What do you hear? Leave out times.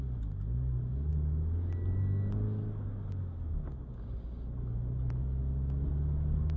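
Scion FR-S's 2.0-litre FA20 flat-four with a TRD intake, heard from inside the cabin as the car pulls away and accelerates.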